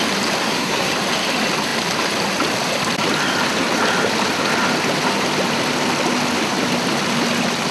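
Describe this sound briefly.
Steady rush of flowing water, even and unbroken throughout.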